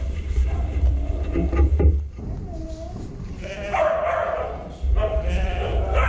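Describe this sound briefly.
A flock of sheep and lambs bleating, many calls, some overlapping, with a low rumble underneath at times.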